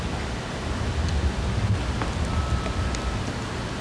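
Low steady background rumble of room noise, with a couple of faint clicks and a brief faint high tone midway.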